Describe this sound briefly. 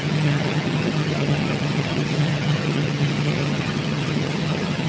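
Steady machinery noise of a breadcrumb processing line running: an even hiss of fans and motors over a low steady hum.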